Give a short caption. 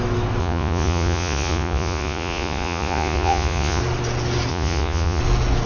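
Car engine running with a steady low hum.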